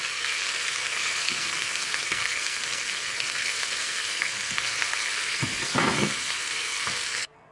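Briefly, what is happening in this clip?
Beef steak searing with sliced mushrooms in a hot nonstick frying pan.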